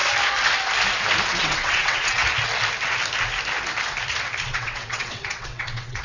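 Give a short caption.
Live concert audience applauding, the clapping slowly dying away.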